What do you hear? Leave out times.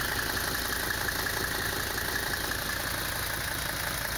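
1982 Mercedes 300SD's turbocharged five-cylinder diesel engine running steadily with diesel knock, fed on purge cleaner from a bottle during a fuel-system purge.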